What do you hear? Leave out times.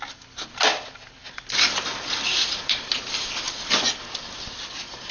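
Thin wooden stringer being handled and pressed into a wooden rib jig between its wooden blocks: several sharp wooden clicks and knocks with rustling between them.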